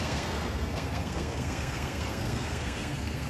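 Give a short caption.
City street ambience: steady road traffic with vehicles passing, a low rumble that swells and fades a few times, and indistinct voices of passersby.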